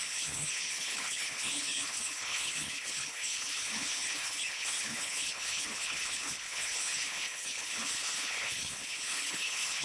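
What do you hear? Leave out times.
Handheld angle grinder grinding steel.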